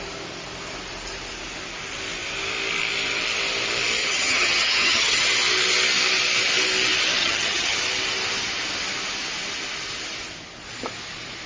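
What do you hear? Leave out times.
Steady background noise of a workplace.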